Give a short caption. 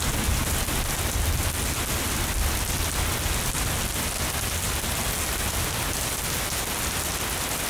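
Steady rain pattering on a window.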